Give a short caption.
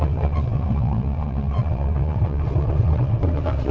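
Passenger train running, heard from inside a crowded carriage: a steady low rumble of wheels on rail with clickety-clack and rattling.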